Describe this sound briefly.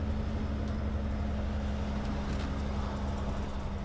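Kenworth truck's diesel engine heard from inside the cab while driving, a steady drone whose pitch steps up and down several times.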